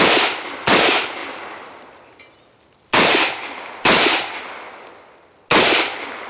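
AR-15 rifle fired in three pairs of shots, the two shots of each pair under a second apart and a couple of seconds between pairs, each shot trailing off in a long echo. The pairs are double taps, two shots per target.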